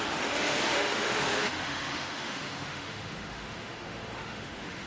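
Steady street noise of traffic on a snowy road. It is loudest for about the first second and a half, then drops suddenly to a quieter, even hiss.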